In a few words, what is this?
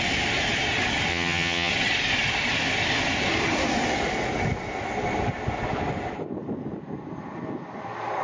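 train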